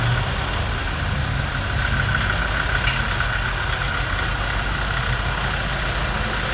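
Vehicle engine idling steadily: a low rumble with a faint steady high whine.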